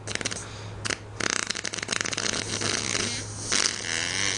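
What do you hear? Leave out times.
A long, drawn-out fart fluttering rapidly, breaking off briefly a few times and starting again.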